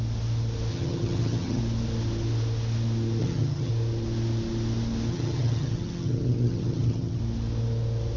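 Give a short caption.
Cabin sound of a Cessna 414's twin piston engines droning steadily, the hum wavering as the two propellers beat against each other.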